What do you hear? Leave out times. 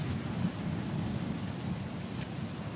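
A steady low rushing noise runs throughout.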